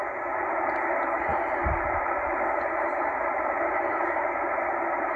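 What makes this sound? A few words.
radio receiver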